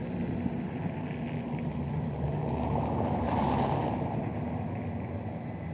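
A České dráhy Siemens Vectron electric locomotive hauling passenger coaches passes by with a steady rolling rumble and low hum. It swells to its loudest about three and a half seconds in, with a rushing hiss, then eases off.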